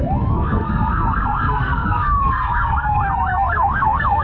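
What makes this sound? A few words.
police siren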